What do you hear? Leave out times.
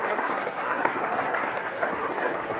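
Large crowd of students clapping steadily, sustained applause.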